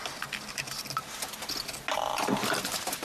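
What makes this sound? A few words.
router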